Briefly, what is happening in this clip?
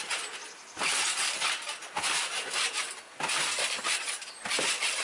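A garden trampoline sounding as someone bounces on it.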